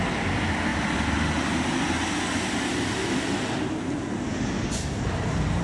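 Scania F113 city bus with a six-cylinder diesel engine driving past close by: steady engine and road noise, with a short high-pitched sound about four and a half seconds in. The sound cuts off suddenly near the end.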